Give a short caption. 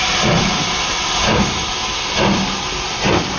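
Southern Railway U class 2-6-0 steam locomotive.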